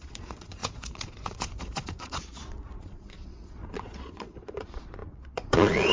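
Scattered light clicks, then near the end an electric hand mixer switches on in cake batter, its motor whine rising quickly as it spins up to speed.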